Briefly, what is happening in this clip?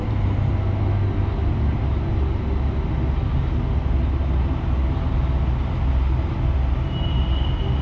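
Motorcycle engine and tyre noise at road speed inside a road tunnel, a loud steady low rumble.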